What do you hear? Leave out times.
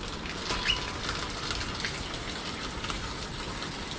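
Steady rain falling, an even hiss of water, with a few light clicks.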